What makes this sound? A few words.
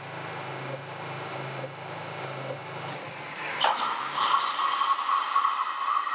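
water pump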